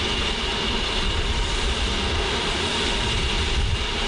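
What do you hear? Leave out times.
Steam locomotive No. 813, a Port Talbot Railway 0-6-0 saddle tank, moving slowly away at shunting speed: a steady low rumble with a constant high hiss over it.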